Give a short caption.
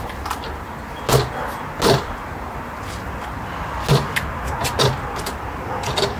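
Boxing gloves striking a freestanding reflex punching bag: about a dozen sharp smacks at irregular intervals, some coming in quick pairs.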